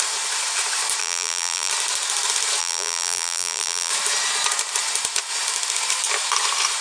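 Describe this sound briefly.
Serrated knife chopping peeled zucchini into small cubes on a wooden cutting board: sharp clicks and knocks of the blade, some in quick runs, over a faint hiss.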